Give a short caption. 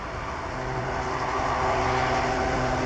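Indian Railways diesel locomotive hauling a passenger train at speed, its engine and wheel noise growing louder as it approaches.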